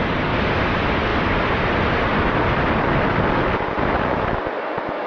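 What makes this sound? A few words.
RC airplane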